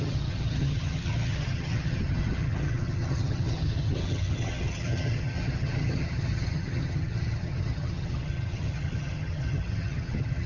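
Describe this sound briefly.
Double-stack intermodal freight train's container well cars rolling past: a steady, heavy rumble of steel wheels on rail.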